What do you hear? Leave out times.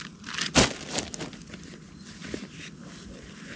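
Rustling and crinkling, like material or gear being handled, broken by a few sharp clicks and knocks.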